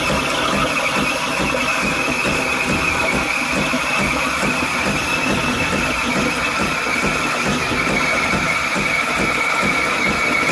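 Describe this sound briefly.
DeLonghi Caffè Corso espresso machine's steam wand frothing milk in a glass: a steady hiss with a high whistling tone running through it.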